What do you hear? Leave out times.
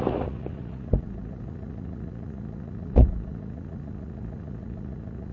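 A low steady rumble.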